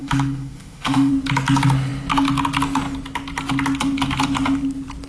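Typing on a computer keyboard: irregular runs of key clicks, thinning out near the end, over a steady low hum.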